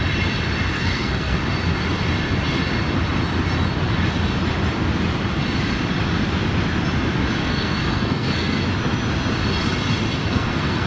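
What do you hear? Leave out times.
Multirotor drone's motors and propellers whining steadily, with several high tones over a constant rush of rotor noise.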